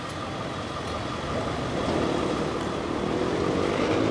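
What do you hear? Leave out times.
City street traffic: motor vehicles running and passing.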